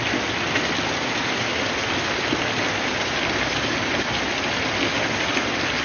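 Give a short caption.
Heavy tropical rain falling steadily on floodwater, foliage and the ground, a dense even hiss.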